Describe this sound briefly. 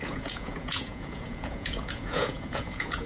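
Close-up eating sounds of spicy braised fish: wet chewing and sucking of fish flesh off chopsticks and bones, with chopsticks clicking against the dish, in many irregular small clicks and smacks.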